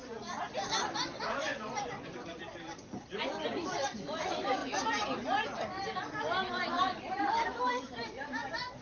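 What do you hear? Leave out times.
A group of people chatting, many voices talking over one another.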